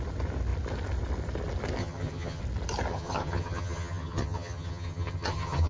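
A large aluminium pot of chicken and greens bubbling at a boil, with a few sharp clicks of a spoon against the pot as it is stirred. The sound cuts off suddenly near the end.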